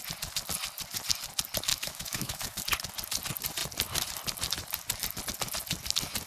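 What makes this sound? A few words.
footsteps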